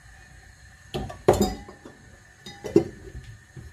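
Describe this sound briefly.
Metal spoon and kitchen dishes clinking: several sharp clinks and knocks with a short ring.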